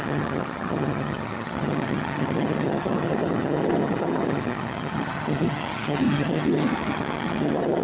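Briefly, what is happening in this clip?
Outdoor street noise: road traffic passing.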